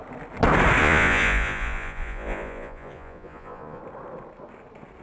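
A single shotgun shot about half a second in, its loud report trailing away over the next few seconds.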